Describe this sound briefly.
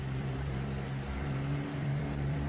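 Car engine running steadily at idle.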